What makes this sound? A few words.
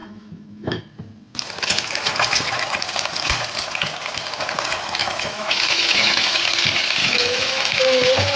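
frying food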